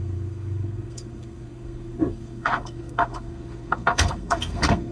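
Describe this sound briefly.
Small metal parts clicking and clinking as a bipod adapter stud is fitted and jiggled onto a Ruger Mini-14's forend: irregular sharp clicks.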